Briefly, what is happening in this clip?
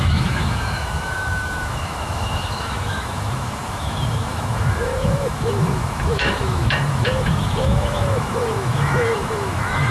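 Birds calling outdoors.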